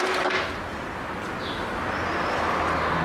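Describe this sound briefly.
Scattered clicks and knocks of metal hand tools and car parts being handled during engine-removal work.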